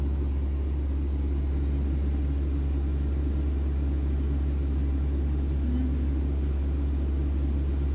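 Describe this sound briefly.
Truck's diesel engine idling steadily, heard from inside the cab as a constant low hum.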